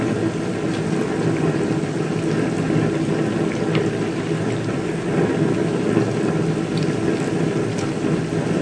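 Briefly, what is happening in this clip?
Spring-roll-wrapped fermented cassava pieces deep-frying in a pan of hot oil, sizzling and bubbling steadily.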